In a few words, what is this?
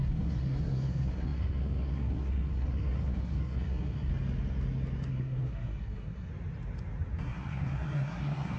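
truck engine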